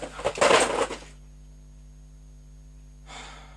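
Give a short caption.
Boxed vinyl figures in plastic protectors being handled and stacked, with a few short rustling clatters.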